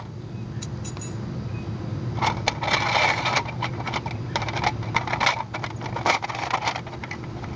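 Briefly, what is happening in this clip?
Titanium tent stakes clinking and scraping as they are pushed through the holes of a thin metal stove windscreen, with the sheet crinkling in the hands: irregular small metallic clicks and rustles, busiest in short spells. A steady low hum runs underneath.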